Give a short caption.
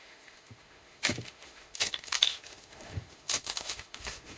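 Knife scraping and prying at the hard baked dough seal around a clay pot's lid, a dense run of clicks, scrapes and cracks as the crust breaks away and the blade knocks on the clay.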